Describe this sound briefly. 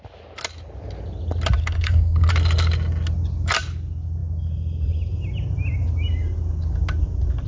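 Winchester-Lee M1895 Navy straight-pull rifle (6mm Lee Navy) being fired.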